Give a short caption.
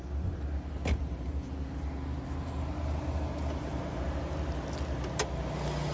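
Subaru twin-turbo boxer (flat-four) engine idling. Over it.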